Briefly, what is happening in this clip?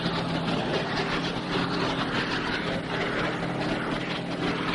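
A tank's engine running nearby: a loud, steady noise with a low drone under it.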